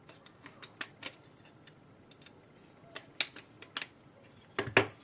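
Hand screwdriver driving a small 10-24 machine screw into a plastic finderscope base and 3D-printed mount, with irregular small clicks and ticks of metal on plastic, and a couple of louder knocks near the end.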